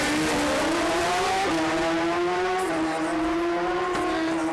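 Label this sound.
motorcycle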